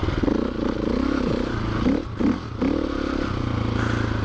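Adventure motorcycle engine running under changing throttle while riding through sand, its note rising and falling, with a short dip in level a little past halfway.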